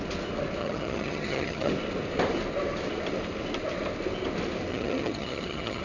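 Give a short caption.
Homing pigeons cooing in short, low calls on and off over a steady hiss.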